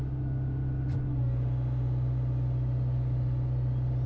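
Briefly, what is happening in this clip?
Hyundai excavator's diesel engine running steadily at working speed while the grapple handles a log.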